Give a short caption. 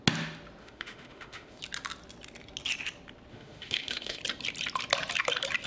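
Eggs being cracked and beaten in a small glass bowl.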